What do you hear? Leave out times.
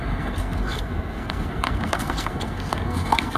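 Handball rally on an outdoor court.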